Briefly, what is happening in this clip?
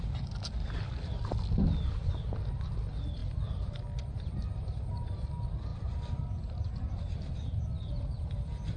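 Chickens clucking faintly in the background over a low steady rumble.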